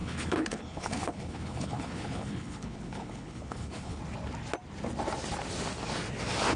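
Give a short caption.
Hand-work on a small Walbro carburetor: irregular clicks, scrapes and rustles of metal parts and a cloth shop rag as the float-bowl nut is loosened and the bowl taken off.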